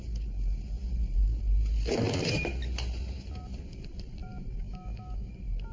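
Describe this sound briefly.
Paper rustling as a checkbook is handled.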